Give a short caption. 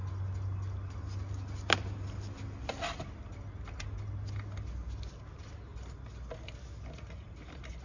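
Small scattered clicks and taps of a metal control rod being fitted into the plastic pivot of a Chevrolet Corsa Classic's manual side mirror.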